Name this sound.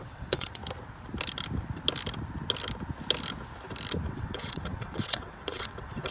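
ratchet wrench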